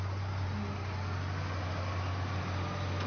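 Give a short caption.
Heavy diesel engines of a Caterpillar 966F wheel loader and a dump truck running at close range.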